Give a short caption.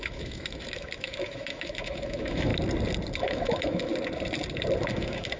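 Underwater sound picked up by a submerged camera: muffled sloshing and gurgling of water, with many sharp clicks and crackles throughout.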